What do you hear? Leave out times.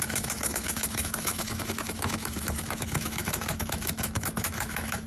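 Lovebird snipping and shredding a paper strip with its beak.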